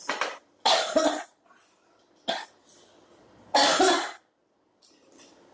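A woman coughing: a few separate harsh coughs, the loudest about half a second in and about three and a half seconds in, with a short one between.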